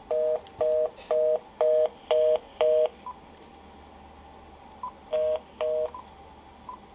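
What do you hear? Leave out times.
Touch-tone (DTMF) key beeps from a Uniden cordless phone handset, keying digits into an automated phone menu.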